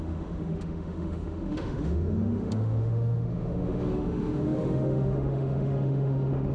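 Bass boat's Mercury four-stroke outboard motor accelerating from low revs, its pitch rising about two to three seconds in as the boat gets onto plane. It then runs steadily at high revs.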